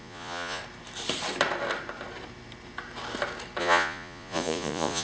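Scissors snipping through cardstock: several short, quiet cuts.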